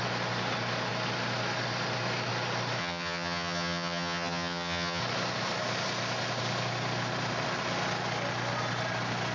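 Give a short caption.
Fire engine's diesel engine running steadily, a constant low drone under a dense wash of noise.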